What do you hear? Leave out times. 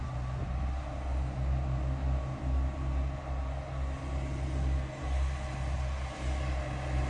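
Diesel train's engine running steadily with a low hum.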